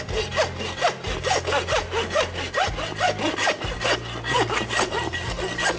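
Hand bone saw cutting through beef rib bones in steady back-and-forth strokes, about three a second, each stroke with a short rasping squeal.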